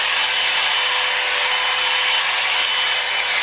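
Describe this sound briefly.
Jinri Style 2 Go hot air styling brush running steadily, its fan blowing hot air with a faint steady whine over the rush of air as it is worked through short hair.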